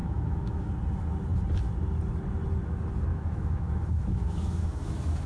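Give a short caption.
Steady low road and engine rumble heard inside the cabin of a moving car, with a faint even hum above it.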